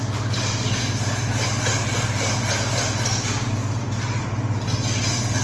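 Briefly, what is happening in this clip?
Steady running machine noise: a constant low hum under an even rushing sound, unbroken throughout.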